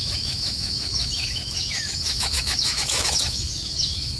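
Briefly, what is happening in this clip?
A steady high-pitched insect drone.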